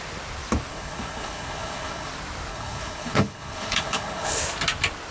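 Cupboard door of a campervan's slide-out kitchen unit shut with one sharp knock about three and a half seconds in, followed by a few light clicks.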